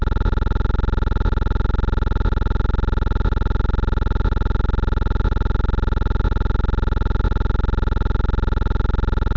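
A steady buzzing drone that pulses rapidly and evenly, with a faint tick about once a second.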